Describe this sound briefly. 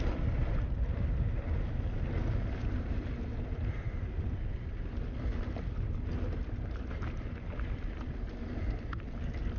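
Mountain bike descending a dirt trail: wind buffeting the action-camera microphone over tyre rumble, with scattered knocks and rattles from the bike over bumps.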